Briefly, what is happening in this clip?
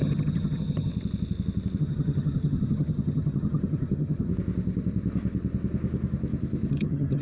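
Boeing CH-47 Chinook tandem-rotor helicopter flying overhead: its rotor blades beat in a rapid, steady rhythm over a deep engine drone.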